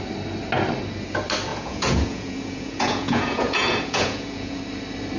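Cookware being handled and set down on a gas stovetop: about eight sharp clinks and knocks. A steady low hum sets in about two seconds in.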